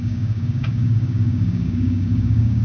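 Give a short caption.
A steady low hum that runs on unchanged.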